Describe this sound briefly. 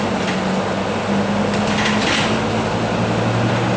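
Scania K310UB city bus under way, heard from the front of the passenger cabin: the five-cylinder diesel's low drone steps up and down in pitch a few times as it pulls along, over steady road and tyre noise.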